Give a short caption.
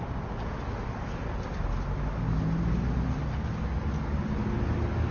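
Road traffic passing close by.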